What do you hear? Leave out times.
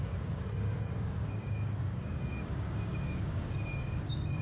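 Steady rumble of passing street traffic.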